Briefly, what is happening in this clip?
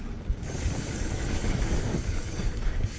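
Mountain bike riding fast down a dirt trail: wind rushing over the camera microphone, with tyres on the loose dirt and the bike's parts rattling and knocking over the bumps.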